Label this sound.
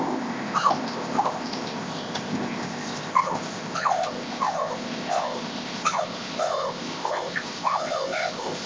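puppy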